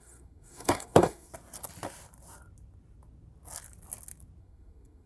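Shrink-wrapped plastic DVD case being handled and turned over in the hands: the plastic wrap crinkles and rustles, with two sharp clicks about a second in and another brief rustle near four seconds.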